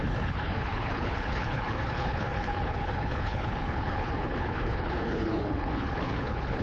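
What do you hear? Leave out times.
Heavy wind rushing over the microphone of an electric scooter ridden at speed, with the steady whine of the Wolf King GT Pro's dual hub motors underneath.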